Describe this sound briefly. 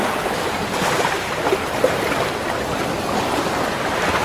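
Sailboat under way at sea: water rushing past the hull and waves breaking, with wind buffeting the microphone.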